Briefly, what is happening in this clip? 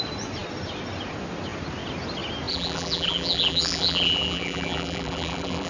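Several birds chirping and trilling in repeated bouts over a steady outdoor hiss.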